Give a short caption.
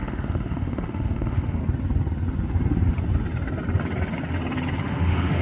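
UH-60 Black Hawk helicopter flying past with a slung load.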